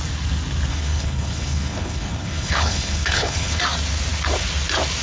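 A long metal spatula stirring okra in a black iron kadhai, clinking and scraping against the pan about six times in the second half. Under it runs a steady frying sizzle.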